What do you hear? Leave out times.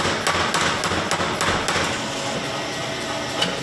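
Power hammer forging a red-hot carving axe blank.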